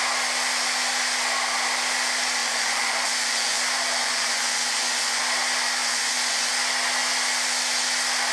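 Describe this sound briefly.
Okuma GENOS M560-V vertical machining center hard-milling S7 tool steel at 56 Rc: the spindle runs with a steady hum and an overtone under a loud, constant hiss as a small end mill takes light zero-stock finishing passes.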